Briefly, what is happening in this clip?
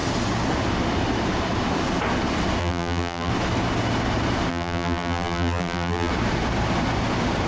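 Tokyu 8500 series electric train heard from inside the car.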